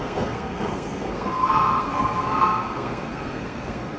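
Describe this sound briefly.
Vintage R1–R9 series New York subway cars running through an underground station.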